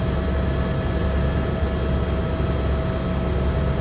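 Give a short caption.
Helicopter in flight, heard from inside the cabin: a steady, loud drone of engine and rotor with a constant high turbine whine over it.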